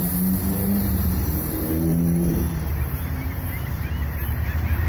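Receding EXO commuter train with an F59PHI diesel locomotive: a low rumble with a wavering pitched drone from the train that fades away about three seconds in.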